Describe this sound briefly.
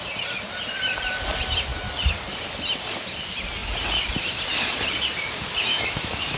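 Footsteps rustling through dry fallen leaves and grass.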